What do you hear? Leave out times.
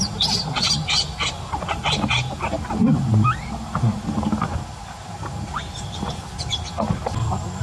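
Animal squeaks and chirps in bursts of short, quick, high-pitched notes, with a few gaps between the clusters, over a faint steady hum.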